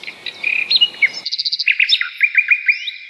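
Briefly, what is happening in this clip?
Small songbirds singing, with phrases of quick, repeated trills and chirps again and again.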